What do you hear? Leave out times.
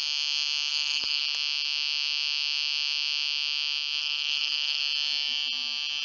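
555 timer astable oscillator driving a small speaker with a harsh square-wave buzz.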